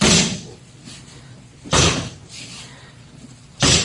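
Three sharp gloved smacks about two seconds apart, each with a short room echo: boxing-glove jabs striking in a jab-and-slip drill.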